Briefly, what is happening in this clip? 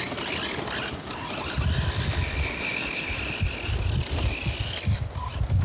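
Radio-controlled monster truck's motor whining as it drives across grass, the whine rising and falling with the throttle. Low rumbling gusts come and go at times.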